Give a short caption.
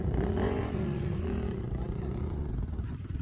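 Motorcycle engines running steadily while riding along.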